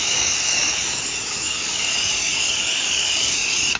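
Steady hiss of a pressure washer's water spray, cutting out abruptly near the end.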